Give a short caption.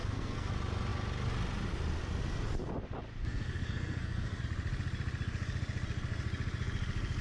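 Motor scooter ride with wind rushing over the microphone and the engine running underneath.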